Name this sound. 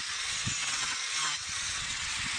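angle grinder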